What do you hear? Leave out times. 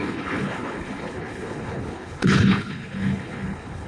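Winda "Yin Yang" 500-gram consumer fireworks cake firing aerial shells.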